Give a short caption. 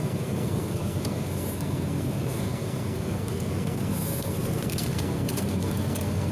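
Highway coach's diesel engine and road noise heard from inside the moving bus, the engine note slowly rising and falling as it changes speed.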